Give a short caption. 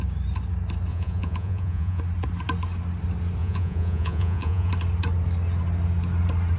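A steady low mechanical hum, like an engine running, under scattered small sharp metallic clicks from a screwdriver working the terminal screws on a well pump pressure switch.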